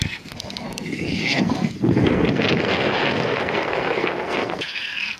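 German Shepherd growling while gripping a padded bite sleeve in protection training. A loud, rough growl swells about two seconds in and stops abruptly near the end, after a few sharp clicks at the start.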